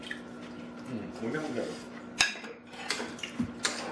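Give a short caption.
Cutlery clinking and scraping against plates during a meal.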